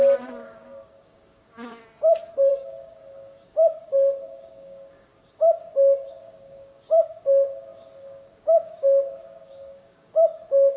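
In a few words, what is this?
cuckoo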